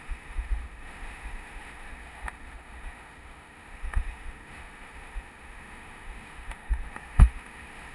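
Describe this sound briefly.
Riding a mountain bike on a dry dirt trail: wind buffeting the microphone over a steady rushing of the tyres, with scattered sharp knocks and rattles as the bike hits bumps.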